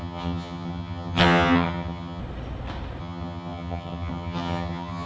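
One loud, short thud about one and a half seconds in, fading quickly, over steady low room noise.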